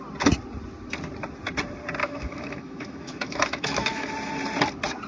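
HP Officejet inkjet all-in-one printer working through a print job: irregular mechanical clicks and knocks from the paper feed and print carriage, with a brief steady motor whine near the end.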